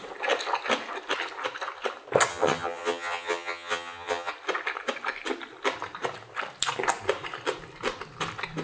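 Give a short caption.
A person slurping spicy ramen noodles in about five long pulls, with wet, clicky chewing between the slurps.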